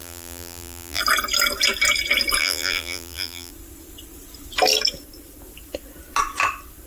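Flavour syrup poured from a small cap into a bottle of freshly carbonated water: a short trickling pour lasting about a second and a half. A few light knocks and clicks follow later.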